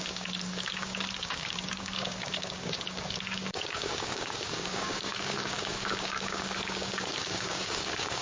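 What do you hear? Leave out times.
Battered chicken wings deep-frying in a wok of hot oil: a steady sizzle with dense crackling and popping.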